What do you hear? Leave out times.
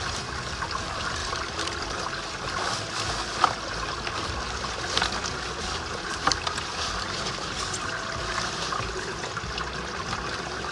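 Water trickling and dripping as a wet beaver is hauled out of a pond onto matted dry grass. Dry grass rustles and crackles throughout, with scattered sharp clicks.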